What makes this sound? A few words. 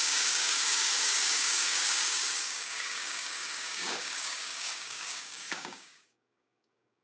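frying pork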